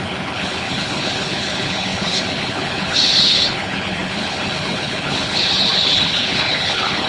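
Omniturn gang-tool CNC lathe running, its spindle turning steadily as it machines a brass bearing. A short, loud, bright hiss of a tool cutting comes a little before halfway, and a longer cut follows about two seconds later.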